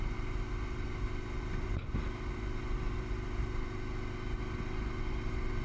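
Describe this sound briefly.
Touring motorcycle cruising at steady highway speed: an even engine drone under heavy wind rumble on the bike-mounted camera's microphone.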